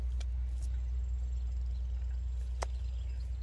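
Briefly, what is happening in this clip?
Steady low rumble of wind buffeting the microphone, with a few sharp clicks as the cast net and its lead sinker chain are handled.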